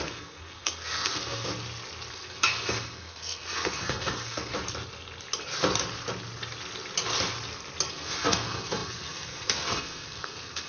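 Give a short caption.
Metal spatula scraping and knocking against a metal pan at irregular intervals while stirring a thick chicken and jackfruit-seed curry, with the curry frying underneath.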